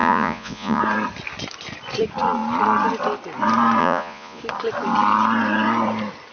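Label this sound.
tiger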